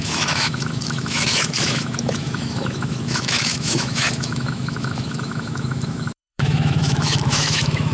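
Knife blade scraping along a whole fish on a wooden chopping block, a run of irregular short rasping strokes over a steady low hum, with a brief break about six and a half seconds in.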